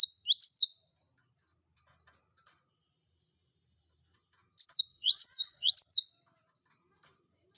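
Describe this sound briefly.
Cinereous tit (gelatik batu) singing in two short, loud phrases of high whistled notes. Each note is a quick falling whistle with a short hooked tail.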